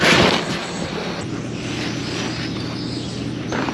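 A brief rustle of a rolled shade fabric and its cardboard box being handled, then faint steady outdoor background noise.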